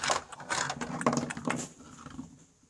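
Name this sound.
toy horses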